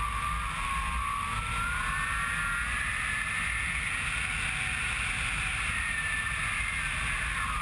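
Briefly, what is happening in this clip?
Air rushing past a HobbyKing Phoenix 2 m glider in an unpowered glide, with whistling tones that rise and fall.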